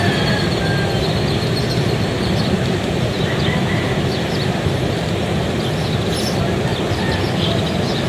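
Steady rushing roar of breaking ocean surf, with faint bird chirps now and then.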